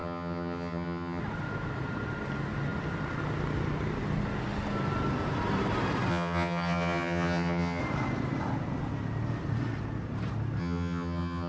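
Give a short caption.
City street traffic: cars and motorbikes passing.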